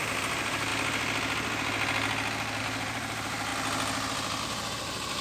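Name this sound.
tractor engine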